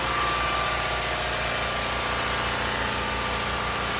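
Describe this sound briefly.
Engine-driven compressor package running steadily inside its metal enclosure: the engine's even, rapid low pulsing with the compressor and piping, and a faint high whine that comes and goes.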